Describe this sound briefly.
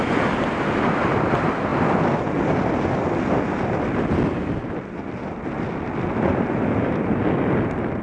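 Steady rush of wind buffeting the camera microphone on a fast bicycle descent.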